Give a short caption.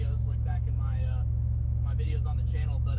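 Cabin sound of a 1993 Chevy truck's supercharged GM LT5 crate V8 cruising on the highway with a steady low drone.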